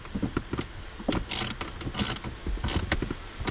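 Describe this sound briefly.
Metal parts of a short-throw shifter assembly being handled by hand: scattered small clicks and light clatter of the bracket and fasteners.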